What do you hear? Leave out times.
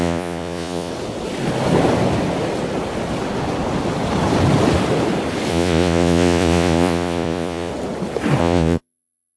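Concept2 rowing erg's air-resistance flywheel whirring.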